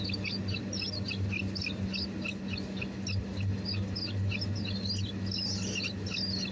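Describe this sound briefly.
Bulbul nestlings chirping continuously in the nest.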